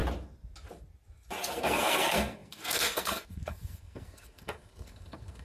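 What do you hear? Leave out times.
Aluminium ladder falling over.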